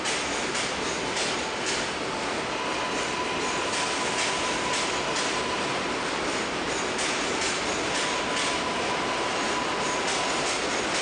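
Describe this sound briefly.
New York City subway train running on the Flushing Line's elevated track: a steady, loud rumble of wheels on rail.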